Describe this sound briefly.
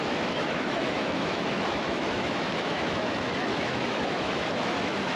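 Steady rushing wash of shallow ocean surf, small waves breaking and running in over the sand.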